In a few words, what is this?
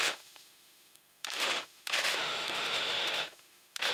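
RC boat motor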